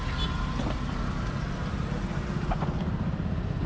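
Steady low rumble of road traffic and vehicle engines running.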